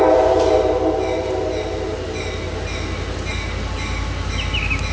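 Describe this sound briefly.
EMD F40PH-2 diesel locomotive approaching under power.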